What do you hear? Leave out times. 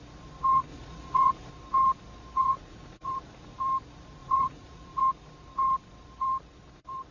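Sputnik 1's radio signal as received by radio.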